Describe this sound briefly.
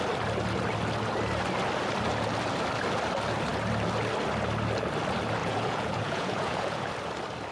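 Water rushing and splashing along a sailboat's hull as it moves under way, with a low hum underneath.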